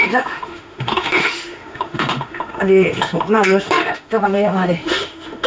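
Stainless steel pots, lids and bowls clattering and clinking as they are handled, with several sharp metal knocks.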